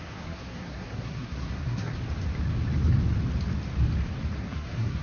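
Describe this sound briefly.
Heavy rain pouring down in a thunderstorm, a steady hiss, with two long rolls of thunder.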